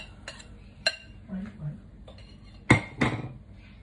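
Clinks and knocks of a ceramic bowl and utensils against a wok as sauce is poured in from the bowl: a sharp ringing clink about a second in and two loud knocks close together near the end.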